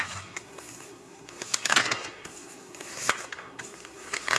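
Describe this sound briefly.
Marker pen scratching across a whiteboard in short clusters of writing strokes, over a steady faint hum.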